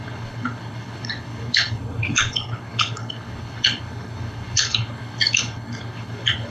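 A person chewing a jelly bean with the mouth closed: faint, irregular clicks, about nine from about one and a half seconds in, over a low steady hum.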